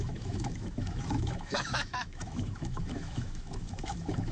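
Wind rumbling on the microphone and water washing against the hull of a small outrigger boat on choppy sea, with a brief hiss about two seconds in.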